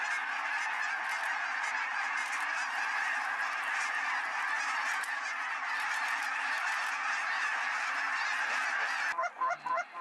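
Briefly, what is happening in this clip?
A huge flock of snow geese calling overhead, a dense, continuous din of honking.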